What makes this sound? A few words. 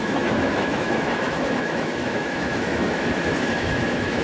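diesel locomotive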